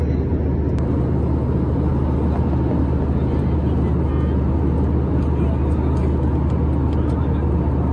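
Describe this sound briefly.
Steady jet airliner cabin drone heard at a window seat in flight.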